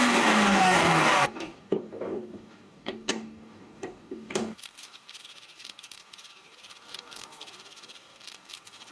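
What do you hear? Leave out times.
A metal-cutting bandsaw's motor and blade winding down.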